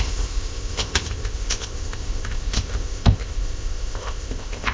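Computer keyboard keys tapped in faint, scattered, irregular strokes, a word being typed.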